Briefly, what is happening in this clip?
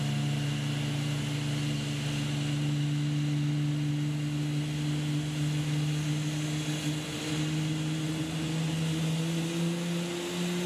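Airbus A320neo airliner's jet engines running at low power: a steady hum with tones that climb slowly.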